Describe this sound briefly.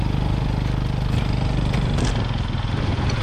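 Motorcycle engine running steadily while riding.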